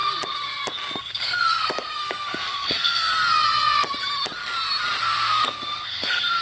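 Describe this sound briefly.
Fireworks with whistle effects going off.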